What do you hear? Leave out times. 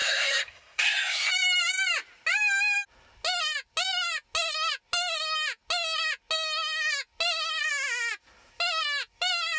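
Mouth-blown fox call (predator call) imitating a distressed woodpecker.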